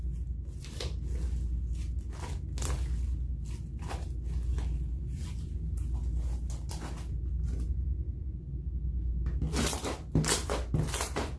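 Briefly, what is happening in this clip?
Glossy slime being squeezed and kneaded by hand, giving runs of sharp wet clicks and pops as air pockets burst, with short pauses between the runs. A steady low hum sits underneath.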